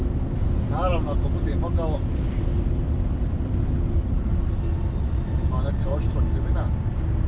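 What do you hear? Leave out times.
Heavy truck driving at steady cruising speed, heard inside the cab.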